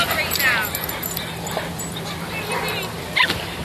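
A dog whines briefly and faintly near the start, then low outdoor background with a single short knock a little before the end.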